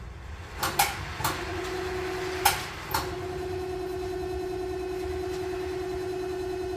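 Electric chain hoist lifting a welding bed: a few clunks from the pendant controls and hoist, then the hoist motor running with a steady hum that stops and restarts after a loud clunk about three seconds in.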